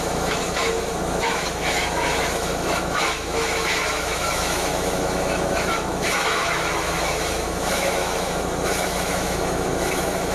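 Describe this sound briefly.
Grass chopper machine running steadily while it cuts fresh forage, with irregular crackles and knocks as stalks are fed through its blades.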